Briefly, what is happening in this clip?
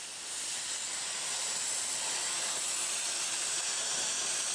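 Metal-cutting torch hissing steadily as it cuts a welded hinge out of a steel dump truck bed.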